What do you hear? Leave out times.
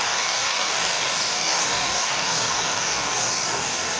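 A Gulfstream C-37B (G550) business jet's twin Rolls-Royce BR710 turbofans running at taxi power.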